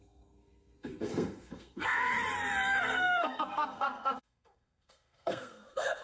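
A person screaming: one long high-pitched scream that starts about one and a half seconds in, falls in pitch, and breaks into short laugh-like pulses at its end.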